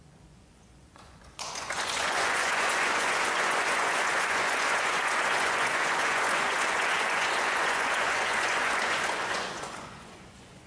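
Concert audience applauding, breaking out about one and a half seconds in and dying down near the end.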